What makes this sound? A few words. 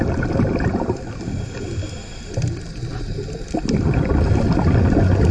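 scuba bubbles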